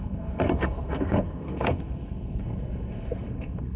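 Doors of a 2017 Porsche Panamera being handled: four or five sharp latch and handle clicks and knocks in the first two seconds, then quiet.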